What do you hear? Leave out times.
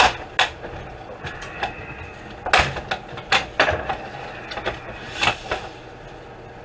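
A string of about six sharp clicks and snaps as a DVD drive's metal and plastic casing parts are pried and pulled apart by hand.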